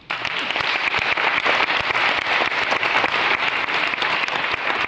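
Audience applauding, starting suddenly about a third of a second in and keeping up steadily.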